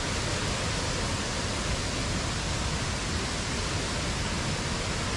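Steady, even rush of fast-flowing river water falling toward a waterfall.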